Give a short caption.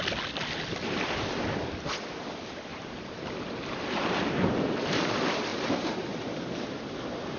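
Small shore-break waves breaking and washing up a sandy beach, with wind buffeting the microphone.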